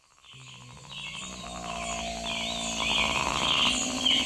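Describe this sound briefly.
Tropical forest ambience fading in from silence: birds chirping and calling over and over over a steady hum of insects.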